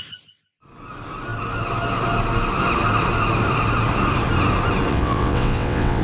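Car tyres screeching in a long skid, fading in after a second of silence and then holding steady, with a low rumble of the car underneath.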